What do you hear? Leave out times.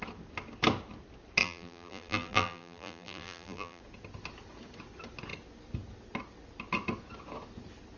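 Irregular sharp clicks and knocks of a plastic old-work electrical box being handled and worked into a drywall cutout, to seat it snug in the wall.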